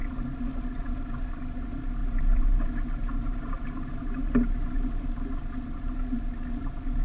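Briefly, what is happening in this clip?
Steady noise aboard a small sailboat under way: water moving along the hull and wind on the microphone, over a constant low hum.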